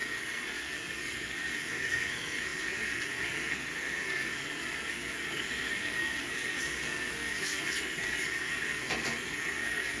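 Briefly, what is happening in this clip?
Metal lathe turning a bar under a stream of coolant.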